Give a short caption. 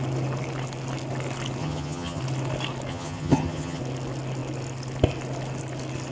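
Chicken stew in tomato sauce simmering in a stainless steel pan.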